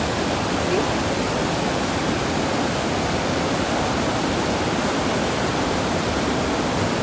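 Steady rushing of river water pouring over a low weir.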